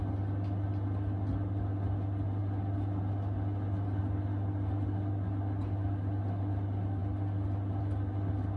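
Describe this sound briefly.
Miele W4449 front-loading washing machine running its wash, the drum tumbling the load through water with a steady motor hum.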